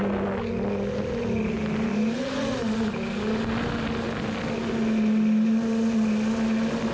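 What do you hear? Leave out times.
Traxxas Aton quadcopter's electric motors and propellers running in flight, a steady hum whose pitch wavers up and down as the drone manoeuvres, picked up close by the GoPro mounted on the drone.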